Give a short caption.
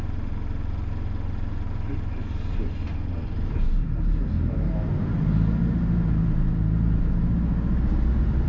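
Hino Poncho minibus's four-cylinder diesel engine heard from inside the cabin, idling steadily while stopped.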